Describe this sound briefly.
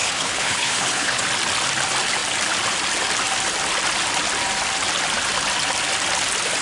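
Shallow stream water running and trickling over stones in a riverbed: a steady, unbroken rush of flowing water.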